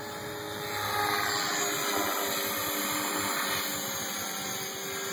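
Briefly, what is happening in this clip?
Align T-Rex 500 flybarless radio-controlled electric helicopter in flight: the whine of its motor and rotor blades.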